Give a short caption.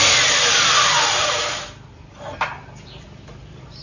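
Handheld circular saw cutting a board lengthwise, its motor running steadily with small regular dips under load.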